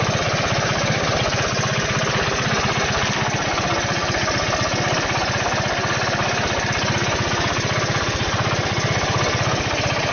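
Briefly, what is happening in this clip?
1981 Honda ATC185S three-wheeler's single-cylinder four-stroke engine running steadily at idle.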